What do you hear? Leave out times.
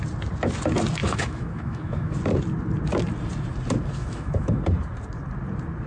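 Plastic trim clicking and knocking as a fog lamp surround is pushed and fitted into a Ford Kuga's front bumper: a dozen or so irregular sharp taps over a faint low hum.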